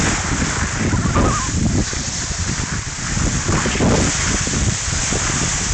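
Wind buffeting a phone's microphone in gusts, over a steady hiss of skis sliding on snow.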